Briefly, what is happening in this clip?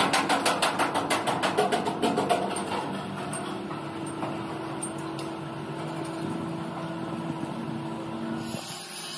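Steel fabrication noise in a metal workshop.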